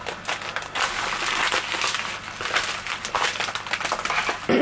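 Plastic padded mailing envelope and small plastic bags crinkling and crackling irregularly as they are handled and contents are pulled out. A short vocal sound near the end.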